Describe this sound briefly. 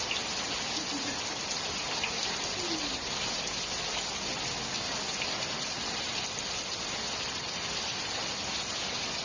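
Steady rain falling on a flat rooftop, an even hiss of drops with no letup.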